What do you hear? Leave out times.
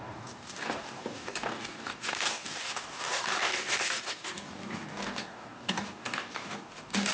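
Hands pressing, shifting and smoothing a textured insulation pad into place on a metal bracket during a test fit: irregular rustling, scraping and tapping, with a few louder bursts between quieter stretches.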